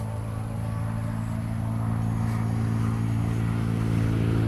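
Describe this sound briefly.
A motor engine running at a steady pitch, growing gradually louder as it comes nearer.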